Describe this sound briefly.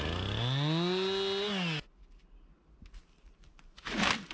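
Two-stroke chainsaw bucking a thin sapling log into short lengths: the engine runs at high revs and its pitch sags and recovers over and over as it bites through each cut.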